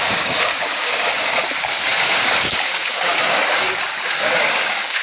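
Dense, continuous splashing of many fish thrashing at the surface inside a seine net that has been hauled in tight in shallow water.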